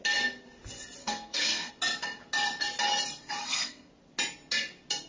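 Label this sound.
pot and colander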